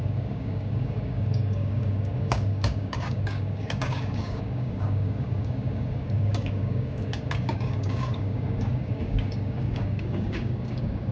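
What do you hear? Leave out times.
Pork skin frying in a pan of hot oil, with scattered sharp pops and clicks over a steady low hum.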